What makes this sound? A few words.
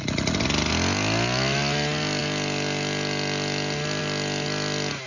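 brush cutter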